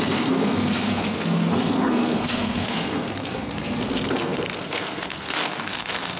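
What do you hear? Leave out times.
Plastic packaging film crinkling and crackling in a continuous dense patter, over the low running sound of a pillow-type flow-wrap packing machine.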